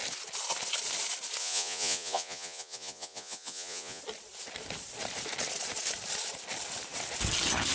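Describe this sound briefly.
Gusty wind with irregular clicks, knocks and flapping.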